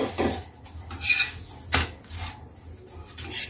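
Metal spatula scraping and clacking against a flat metal tava in a few short strokes as a puran poli is pressed down and turned over.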